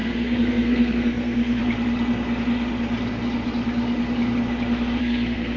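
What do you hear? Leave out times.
Steady electrical-mechanical hum of a reef aquarium's running pumps and equipment, with a fixed low pitch.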